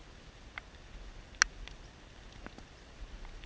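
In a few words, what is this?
canoe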